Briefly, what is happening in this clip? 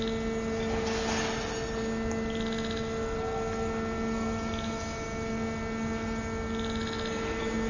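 Steady electric hum from a rotary wagon tippler's drive machinery, holding one low pitch with higher overtones.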